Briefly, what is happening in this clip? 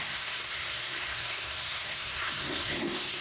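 Boiled chickpeas frying in onion-tomato masala in a metal kadai, a steady sizzle while a steel ladle stirs them, with a few sharp clinks of the ladle against the pan.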